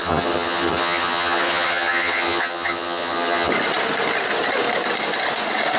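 Stainless-steel wood-stove parts being handled: chimney pipe sections and the stove body clinking and rattling against each other in many short, irregular knocks.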